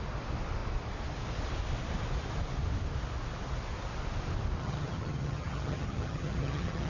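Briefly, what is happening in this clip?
Sea surf: rows of waves breaking and washing up a sandy beach in a continuous rushing wash, with wind buffeting the microphone as a steady low rumble underneath.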